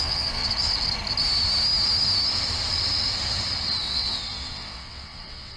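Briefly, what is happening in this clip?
Wind rushing hard over the onboard camera microphone as a Nervures Rafale 13 speed wing flies fast and low on full speed trim, with a wavering high whistle over the rush.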